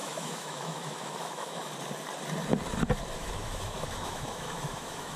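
Small rocky stream rushing over a short drop: a steady hiss of white water. A few sharp knocks come about two and a half seconds in, followed by a low rumble for the next couple of seconds.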